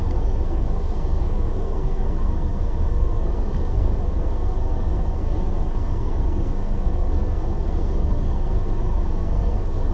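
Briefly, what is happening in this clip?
Steady low rumble of a car idling, heard from inside its cabin while it stands in stopped traffic.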